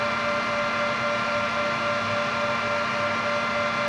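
Steady machine hum made of an even noise with a few fixed tones, unchanging throughout.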